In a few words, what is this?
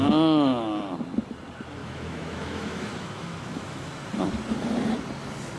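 human voice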